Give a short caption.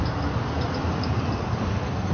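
Zürich city tram pulling into a stop: a steady low rumble of its running gear on the rails.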